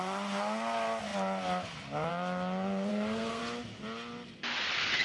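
Rally car engine revved hard through a corner, its pitch climbing, dipping at each gear shift and climbing again. About four and a half seconds in, the sound cuts abruptly to a rushing hiss of another car sliding on loose gravel.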